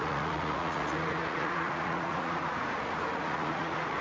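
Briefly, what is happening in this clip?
Steady traffic noise, a constant hiss with a low engine hum that breaks off and returns a few times.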